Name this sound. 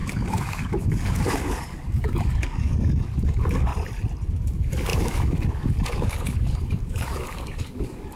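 canoe paddle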